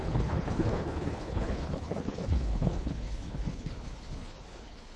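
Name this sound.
thunderstorm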